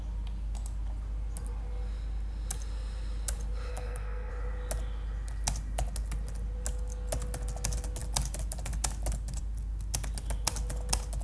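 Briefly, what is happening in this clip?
Typing on a computer keyboard: irregular key clicks in short runs.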